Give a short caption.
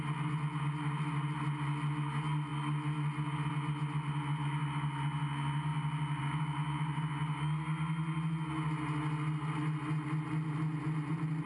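Gaui 500X quadcopter's electric motors and propellers heard from the onboard camera, a steady hum.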